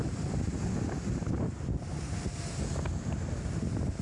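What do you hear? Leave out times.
Wind buffeting the microphone over water rushing past a moving boat, a steady low rumble.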